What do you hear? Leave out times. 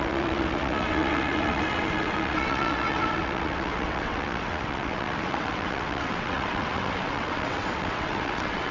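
Steady rumble of city traffic and a commuter train running away along the tracks.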